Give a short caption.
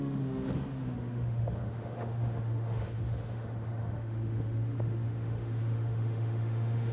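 Outboard motor of an inflatable boat running under way.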